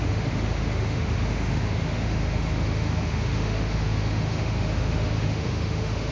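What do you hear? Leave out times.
Steady rush of water and sand slurry gushing from pipes into a barge's sand hold and splashing across the wet sand, over a steady low engine hum.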